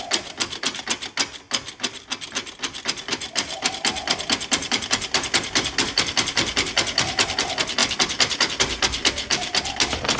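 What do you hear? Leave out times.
Pig grunting: a long run of rapid grunts and snorts.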